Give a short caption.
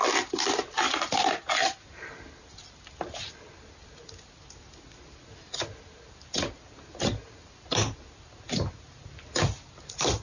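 Glittery slime being handled: a burst of crackling and popping as fingers work it.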